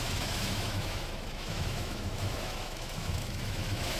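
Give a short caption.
Heavy storm rain pelting a car, heard from inside the cabin, with a fluctuating low rumble of wind and the moving car underneath.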